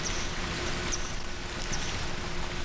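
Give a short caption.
Loud, steady rushing of water, with short high chirps now and then over it.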